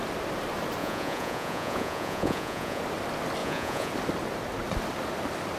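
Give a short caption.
Shallow river water rushing over stones in a steady wash, with a few faint clicks.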